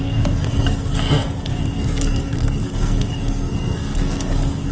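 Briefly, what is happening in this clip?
Steady low drone of a moored car ferry's engines running, with a few sharp knocks over it.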